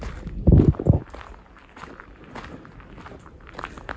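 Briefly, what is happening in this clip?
Footsteps of a person walking at a steady pace on a dirt forest trail.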